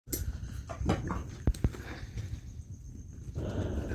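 Light clatter of steel plates and bowls as a meal of puri and chickpea curry is eaten by hand: a few sharp clicks and knocks, the loudest about one and a half seconds in.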